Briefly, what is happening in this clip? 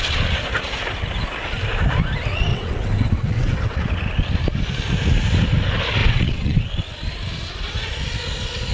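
Traxxas Skully RC monster truck driving on ice, its motor whining and repeatedly rising and falling in pitch with the throttle, over a rough low rumble.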